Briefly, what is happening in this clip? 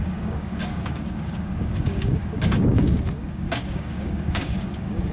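Wind buffeting the microphone in a low, steady rumble.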